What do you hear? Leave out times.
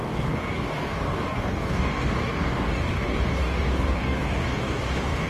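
Diesel-electric freight locomotives running slowly past at close range. A deep, steady engine rumble lies under higher whining tones that slowly rise and fall.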